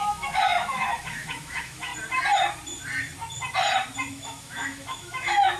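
Chickens clucking in short calls that repeat about once a second.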